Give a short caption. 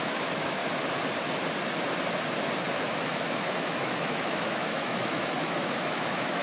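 Steady rush of a mountain river's whitewater tumbling over rocks in a gorge, an even unbroken roar of water.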